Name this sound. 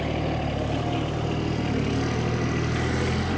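engine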